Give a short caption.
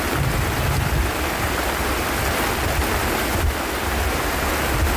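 Heavy rain pouring steadily off a thatched shelter roof.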